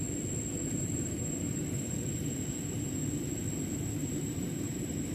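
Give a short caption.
Steady cabin noise inside a jet airliner in flight: a loud, even low rumble of engines and airflow, with a thin high steady whine over it.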